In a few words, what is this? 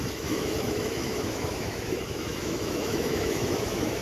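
train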